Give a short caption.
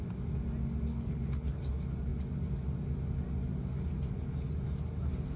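Steady low rumble and hum heard inside the cabin of an Airbus A340-500 on the ground, from its engines and air systems. A few faint droning tones drift slowly upward in pitch.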